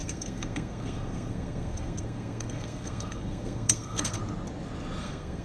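Flathead screwdriver clicking and scraping against the metal group head of a CBC Royal Synchro T2 espresso machine while prying out the old group gasket. Light metallic ticks throughout, with sharp clicks at the start and about three and a half seconds in.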